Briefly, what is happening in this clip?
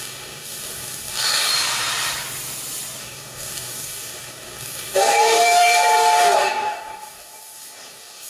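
Steam locomotive: a burst of steam hiss.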